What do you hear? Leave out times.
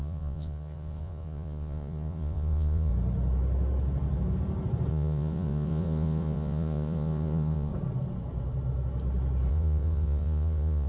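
Steady low rumble of a moving vehicle heard from inside the cabin.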